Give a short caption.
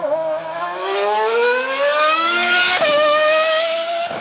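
Ferrari 412 T2 Formula 1 car's V12 engine accelerating on track.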